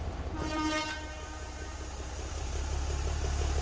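Small diesel locomotive sounding one short horn toot about half a second in, over the steady low rumble of its engine, which grows louder near the end.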